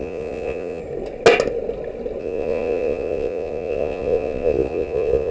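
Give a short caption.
Muffled underwater swimming-pool ambience heard through an action camera's waterproof housing on the pool floor, a steady dull wash of water noise.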